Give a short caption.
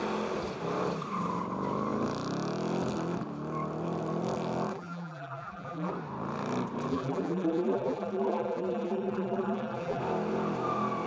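A drift car's engine revving hard, rising and falling again and again, as the car slides sideways with its tyres spinning and squealing.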